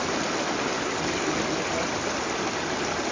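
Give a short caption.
Steady rushing of stream water flowing over rocks.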